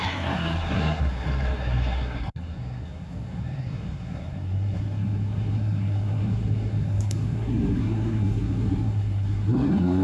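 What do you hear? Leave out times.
Off-road vehicle engines running at low revs on a dirt trail.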